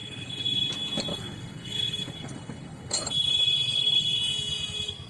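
A high-pitched electric buzzer sounds in three spells: about a second long, then briefly, then for nearly two seconds as the loudest part. A sharp click comes just before the last spell.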